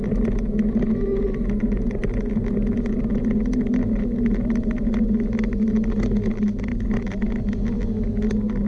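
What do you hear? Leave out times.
A small motor running steadily while riding, its whine sliding up and down in pitch with speed, over a constant hum, with frequent rattling clicks from bumps in the paving.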